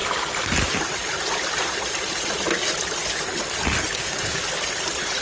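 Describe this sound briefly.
Spring water trickling and running steadily where it comes out of the ground into a pipe, with a few short splashes and knocks as hands work at the pipe in the water.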